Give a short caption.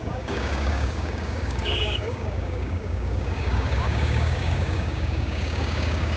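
Road traffic in a jam.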